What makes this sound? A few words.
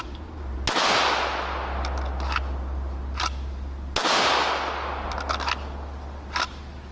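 handgun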